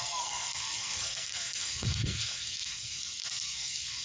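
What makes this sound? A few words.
rooster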